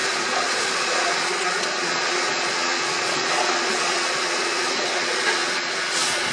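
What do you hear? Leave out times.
Steady, even fan-like whooshing noise.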